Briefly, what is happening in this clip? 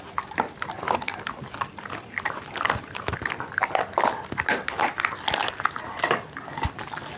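Dogs gnawing raw meaty bones: irregular crunching and biting as teeth work through the meat and bone.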